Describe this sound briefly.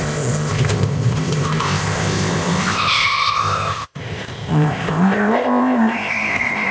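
Opel Kadett C engine revving hard and rising in pitch with tyre squeal as the car slides through a slalom.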